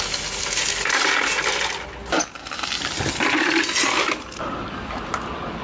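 Shovel scooping gravel and tipping it into a metal wheelbarrow: stones rattling and crunching in two long scoops, with a sharp knock between them.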